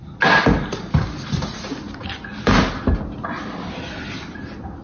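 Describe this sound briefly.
A few sharp knocks and clunks of handling.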